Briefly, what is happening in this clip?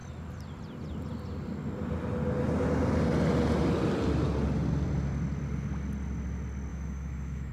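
A motor vehicle passing by.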